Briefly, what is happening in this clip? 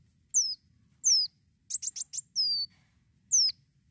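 A kolibri daun (sunbird) singing a string of high, thin, falling notes.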